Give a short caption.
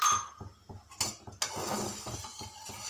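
Steel spoon clinking and scraping against a stainless steel saucepan of milk being curdled with lime juice, with a few sharp ringing clinks.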